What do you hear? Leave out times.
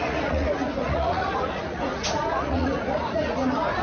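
Several people talking at once around a food stall, a steady chatter of overlapping voices.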